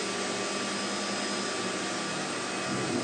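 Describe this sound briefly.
Shop vacuum running steadily.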